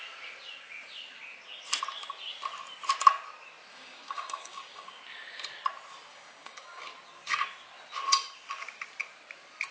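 Scattered light metallic clicks and taps of a hand tool and small metal parts as the hook retainer mount is worked loose and removed from a Prodigy longarm quilting machine's hook assembly. The sharpest click comes about three seconds in.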